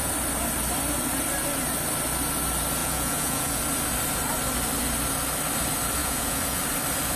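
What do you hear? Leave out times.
Wood-Mizer LT35 hydraulic portable sawmill's engine running steadily at a constant level.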